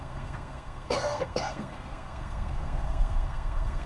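Two short coughs, about a second and a half second apart, a little past a second in, over a steady low rumble.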